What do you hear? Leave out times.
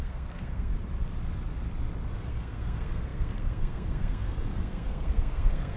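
Propeller aircraft's piston engine droning over a low rumble.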